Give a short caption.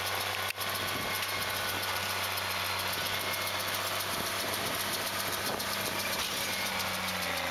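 Case MX135 tractor's six-cylinder diesel engine running steadily while it pulls a round baler through the field.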